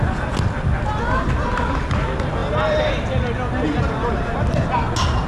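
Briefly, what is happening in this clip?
A soccer ball being kicked during play, a few sharp thuds spread across the stretch.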